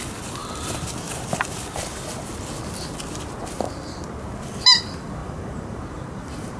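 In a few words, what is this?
squeaky toy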